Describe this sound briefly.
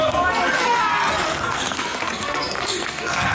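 Indoor youth basketball game.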